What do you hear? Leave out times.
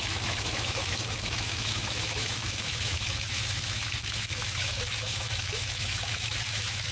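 Water from a medium Aquascape Stacked Slate Urn fountain welling up through the top and spilling down the slate sides, its flow set by a ball valve on an Aquasurge 2000 pump.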